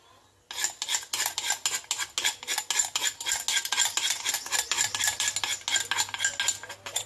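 Wooden pestle pounding and a metal spoon scraping and turning a wet chili and mango mixture in a granite mortar: rapid, even knocks and metallic clinks that start about half a second in.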